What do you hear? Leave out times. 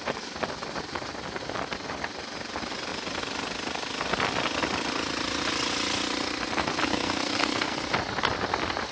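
Motorcycle riding at speed: the engine running under rough, crackling wind buffeting on the microphone.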